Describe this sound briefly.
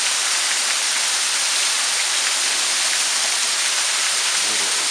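Steady, even hiss of a thin waterfall splashing down over rock ledges, a rain-like patter of falling water.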